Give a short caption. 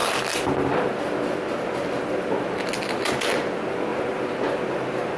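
Duct tape being pulled off its roll in short rips.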